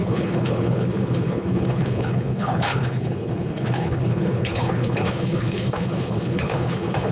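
Peanuts frying in hot oil in a kadai, sizzling, while a metal spatula stirs them and clinks and scrapes against the pan now and then. A steady low hum runs underneath.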